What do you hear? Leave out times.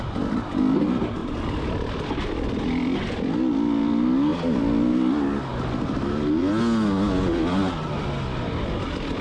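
Enduro dirt bike engine revving up and down over and over while being raced.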